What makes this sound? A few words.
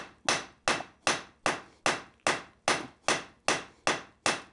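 hammer on anvil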